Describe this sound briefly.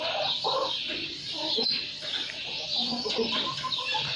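Chickens clucking over a steady high chirping.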